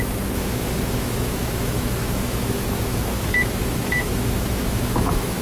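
Cordless phone handset keypad beeping as 911 is keyed in: four short high beeps spaced unevenly, over a steady low hum.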